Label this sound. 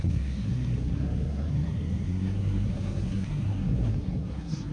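motorcycle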